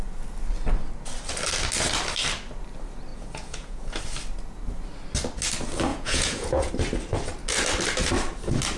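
Tissue wrapping paper rustling and crinkling in several bursts as it is folded back inside a gift box, with a few light knocks of the box being handled.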